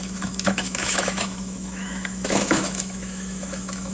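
Cardboard smartwatch box and packaging being handled: short rustles and taps about a second in and again near the three-second mark, over a steady low hum and a steady high whine.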